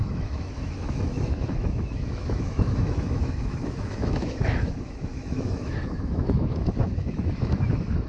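Wind buffeting the microphone over the low rumble of mountain bike tyres on a dirt trail, with a few sharp rattles from the bike over rough ground.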